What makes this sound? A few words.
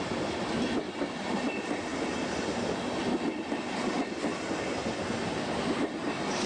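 train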